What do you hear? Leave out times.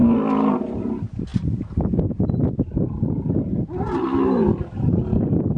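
Hippopotamuses calling aggressively in a stand-off.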